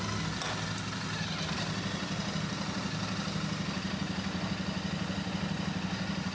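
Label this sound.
motorcycle engine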